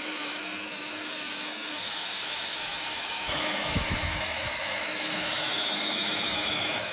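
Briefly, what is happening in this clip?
Power tool spinning a polishing pad against the steel front steering knuckle, a steady high whine with the rasp of the pad on the metal as it cleans off surface rust.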